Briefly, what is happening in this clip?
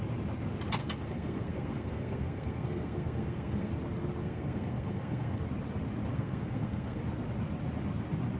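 Combine harvester running steadily while cutting a cereal crop, heard from inside its cab: a continuous low drone of the engine and threshing machinery.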